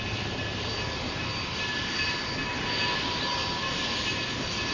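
Distant D&SNG K-36 class 2-8-2 Mikado steam locomotive No. 482 getting its passenger train under way: a faint, steady rumble and hiss, with a few thin steady high tones over it.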